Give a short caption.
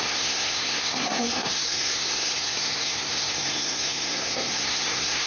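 Beef seekh kebabs sizzling steadily in hot oil in a frying pan, the already half-cooked kebabs being browned.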